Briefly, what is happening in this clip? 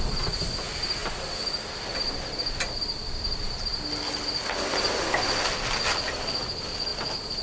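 Evening insect chorus of crickets, one continuous high-pitched trill held steady throughout, with a few faint rustles and clicks.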